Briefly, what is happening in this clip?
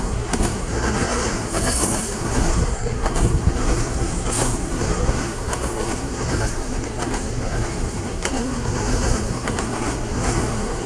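Double-stack intermodal train's container well cars rolling past: a steady rumble of steel wheels on rail with clickety-clack over the joints and many short high wheel squeals.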